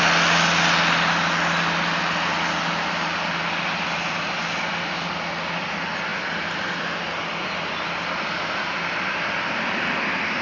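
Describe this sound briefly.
Twin Williams FJ44 turbofans of a Cessna CitationJet CJ4 running at taxi power, a steady jet whine and rush with a low hum.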